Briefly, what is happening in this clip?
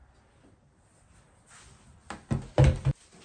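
Plastic toiletry and cleaning bottles knocking and clunking as they are picked up off a shower ledge and handled. There are a few separate knocks.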